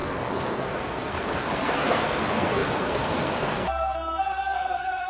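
Ocean surf breaking on a shore, a steady rush of waves; about three and a half seconds in it cuts suddenly to a mariachi band with trumpets and violins sounding a held note.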